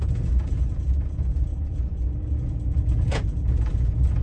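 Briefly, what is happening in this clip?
Ram ProMaster camper van driving on an unpaved road.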